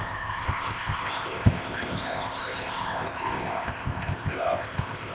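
Many voices chattering and echoing in a large sports hall, with a sharp volleyball hit about one and a half seconds in among other ball thuds.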